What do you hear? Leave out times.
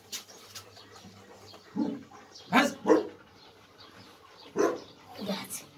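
A dog barking.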